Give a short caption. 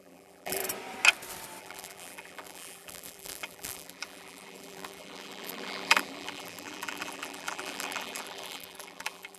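Irregular clicks, knocks and small metallic clinks of hand work on old wooden drawers, with a few sharper knocks standing out, over a faint steady hum.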